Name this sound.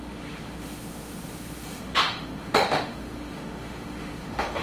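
cooking spray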